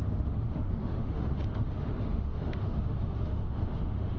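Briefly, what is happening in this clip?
Steady low rumble of a moving bus, engine and road noise heard from inside the passenger cabin, with a few faint light rattles.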